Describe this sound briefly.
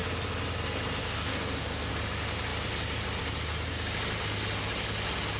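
A John Deere 2155 tractor's three-cylinder diesel engine runs at a steady working speed, driving a New Holland 271 square baler through its PTO as the baler picks up and bales hay, its machinery clattering under the engine note.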